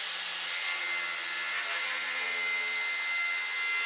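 Handheld circular saw cutting through a poplar siding board, running at a steady high whine.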